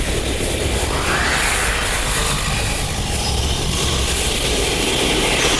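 Male lion roaring: one long, rough, unbroken roar with a deep low end.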